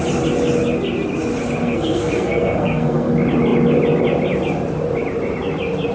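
A small bird singing in several short phrases of fast repeated chirps, over a steady low hum.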